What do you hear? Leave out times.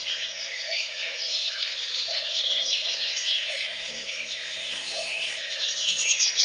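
Many songbirds singing at once in a dense chorus of quick chirps and trills, over frogs croaking steadily underneath.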